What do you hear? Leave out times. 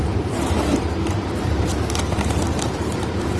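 Clear vinyl toy bag being handled and opened by hand: plastic rustling and crinkling with a few small clicks.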